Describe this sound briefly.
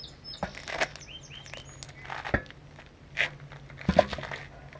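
Knocks, thuds and rubber scuffs as a heavy truck tire is handled and lifted onto the metal post of a homemade tire machine.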